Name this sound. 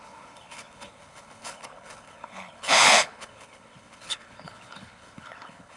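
horse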